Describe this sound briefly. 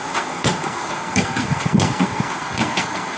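A football kicked up again and again in keepy-uppy juggling.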